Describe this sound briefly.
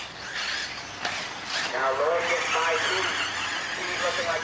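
Electric 1/8-scale RC buggy motors whining as the cars race, the pitch rising and falling again and again as they accelerate and brake, over a steady bed of track noise.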